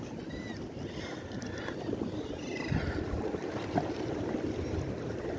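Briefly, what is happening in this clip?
Sea water washing and foaming against shore rocks, with wind on the microphone.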